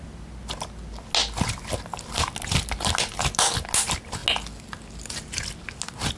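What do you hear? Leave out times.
Soft clay-mixed slime being poked with fingers in a plastic tub and squeezed in the hands.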